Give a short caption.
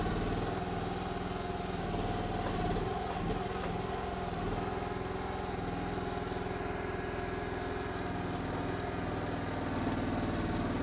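Briggs gas engine of a KYMRON XH14 mini excavator running steadily while it digs, with its hydraulics working. The engine note swells briefly a few times as the hydraulics load up.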